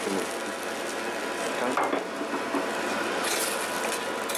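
A metal spoon stirring and scraping tomato sauce in a stainless steel frying pan, over a steady sizzle from the pan. A couple of sharper scrapes come about two seconds in.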